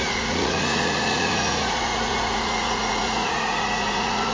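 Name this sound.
car exhaust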